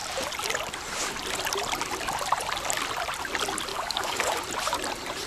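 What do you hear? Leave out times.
River water trickling and splashing around the oar blade of an inflatable boat moving on the current: a steady, light watery patter with many small drips and ticks.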